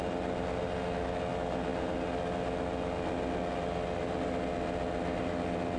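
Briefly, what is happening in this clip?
Paramotor engine and propeller running steadily in flight, loud and even at a constant pitch.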